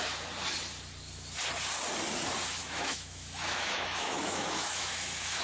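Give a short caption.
Water jetting from a hand-held spray wand onto glass solar panels.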